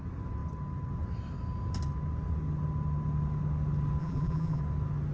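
Dodge Charger Scat Pack's 392 HEMI V8 and road noise heard from inside the cabin while driving: a steady low drone that grows a little louder and rises slightly about two and a half seconds in.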